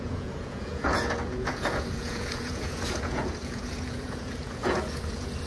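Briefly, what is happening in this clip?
Doosan crawler excavator's diesel engine running under load with a steady hum, its bucket knocking and scraping on rock several times.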